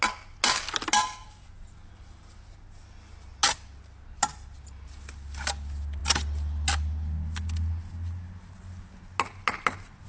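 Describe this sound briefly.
Steel brick trowel and bricks.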